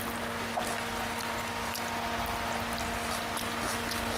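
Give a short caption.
A person chewing a mouthful of rice and fish curry eaten by hand: soft wet mouth sounds and scattered small clicks, with fingers squishing through the rice, over a steady low hum.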